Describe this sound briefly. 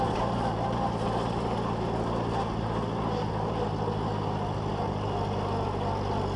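Old Ford tractor engine running steadily while the tractor drives along a dirt road, heard close up from the driver's seat.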